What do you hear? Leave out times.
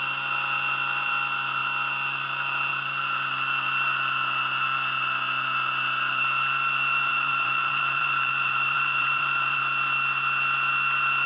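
Electric drive motor of an Aquacraft Rescue 17 RC fire boat whining steadily at running speed, heard up close from on board, with water rushing past the hull.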